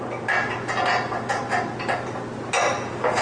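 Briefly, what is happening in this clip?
Small metal bolts and a steel bed-frame rail clinking as the hardware is handled and fitted together by hand, in about five short clusters of light metallic clicks.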